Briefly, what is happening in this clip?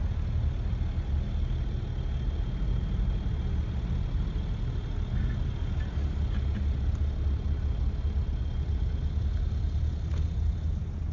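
BMW X5 engine running at low speed as the SUV creeps off a side-slope obstacle and drives away across grass, heard as a low, steady rumble.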